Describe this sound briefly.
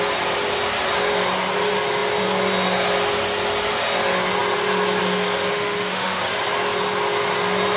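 Riccar Vibrance Classic upright vacuum cleaner running on carpet, a steady motor hum over a rush of air.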